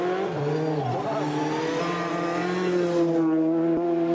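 Rally car engine revving hard through a bend, its pitch dipping and climbing with throttle lifts and gear changes, then holding a steady high note as the car accelerates away. A sharp break in the sound just before the end.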